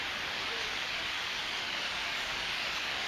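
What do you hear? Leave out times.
Heavy rain pouring down in a sudden downpour, a dense steady hiss of rain on wet pavement.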